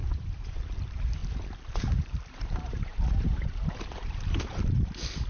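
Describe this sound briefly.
Wind buffeting the microphone in uneven gusts, over the faint running of a small, shallow stream, with a few scattered clicks.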